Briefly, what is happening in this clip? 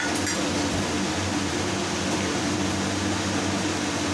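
Steady hum of an electric fan, with a few sharp metallic clinks of a steel ladle against an aluminium pressure cooker and utensils.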